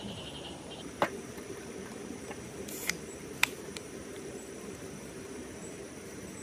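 An aluminium drink can snapped open by its pull tab about three and a half seconds in, the click coming just after a short fizz. A single sharp knock about a second in, over steady insect chirring.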